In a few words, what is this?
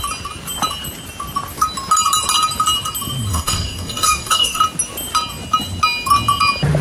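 animal bell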